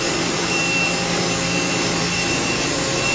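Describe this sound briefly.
Steady hum of a powered-up Okuma & Howa Millac 630H horizontal machining center, with a high tone pulsing on and off at a regular pace.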